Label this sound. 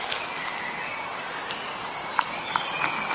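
forest ambience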